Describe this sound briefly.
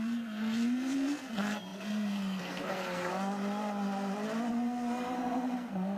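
Rally car engines at full throttle, revving up through the gears: the engine note climbs, drops at each gear change and climbs again, several times over.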